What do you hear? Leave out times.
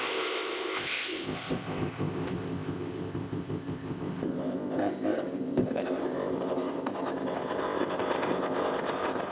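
Triple-rotor 20B rotary engine of a drag car idling loudly with a lumpy idle, its pitch wavering up and down.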